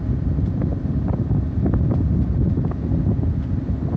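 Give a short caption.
A barge's inboard engine running steadily on the canal, a low hum.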